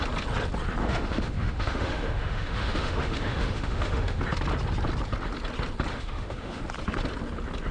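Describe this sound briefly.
Mountain bike riding fast down a rough dirt trail: steady low wind buffeting on the microphone, mixed with constant clatter and knocks from the tyres and bike over the ground.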